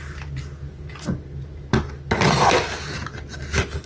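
Plastic cassette cases being handled: a few scattered sharp clicks and clatters, with a busier patch of knocking and rustling between two and three seconds in.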